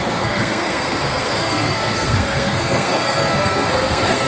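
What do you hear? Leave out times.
Handheld electric wood router (12 mm, 1850 W) running steadily at full speed while its bit cuts a flower outline into a wooden panel: a constant motor whine over the noise of the bit chewing through wood.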